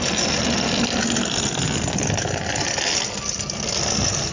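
Steady engine and road noise of a car moving slowly in traffic, heard from inside the cabin.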